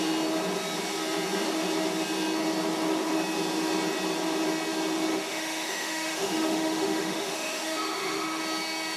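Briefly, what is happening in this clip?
Belt grinder running with a sword pommel being ground against the abrasive belt: a steady hiss of abrasive on metal over the machine's hum.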